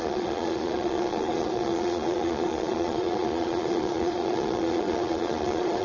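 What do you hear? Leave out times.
Hand hammer striking a handled eye punch set on hot steel on the anvil.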